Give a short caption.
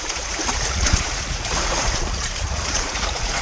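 Wind buffeting the microphone in uneven low rumbles, over small lake waves lapping and splashing against shoreline rocks.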